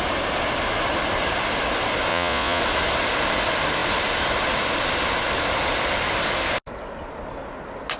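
Steady roar of a waterfall, an even rushing noise that cuts off abruptly near the end. A quieter hiss follows, with two sharp clicks.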